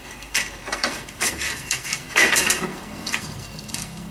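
Plastic fluorescent-tube sockets clicking and clattering against the sheet-steel shop-light housing as they are popped out of it by hand: a handful of sharp clicks, the loudest about two and a half seconds in, then quieter handling.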